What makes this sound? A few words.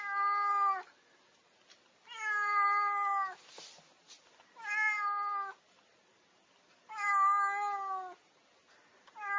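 cat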